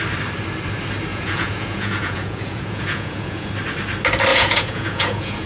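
Chicken frying quietly in a pan over a steady low hum, then a burst of clattering kitchen utensils or dishes about three and a half seconds in and again shortly before the end.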